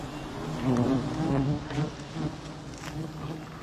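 Honeybees buzzing around their exposed wild comb as the comb is handled: a steady low drone.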